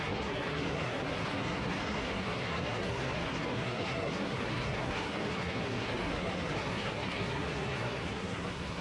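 River cobblestones flowing out of a barge hold through an opening in its floor: a loud, continuous rattle and clatter of rock on rock.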